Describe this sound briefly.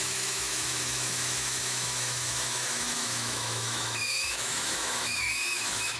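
Cordless drill boring a hole through a metal bracket, the motor running steadily under load.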